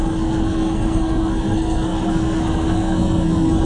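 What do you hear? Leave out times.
Steady low rumble of a vehicle heard from inside the cab.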